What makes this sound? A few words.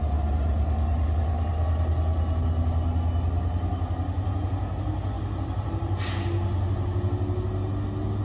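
diesel locomotive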